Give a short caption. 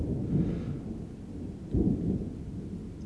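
Thunder from a nearby thunderstorm.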